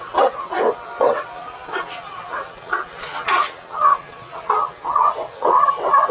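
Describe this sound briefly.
Chickens clucking and squawking in many short, rapid calls during mating, over a steady high-pitched tone.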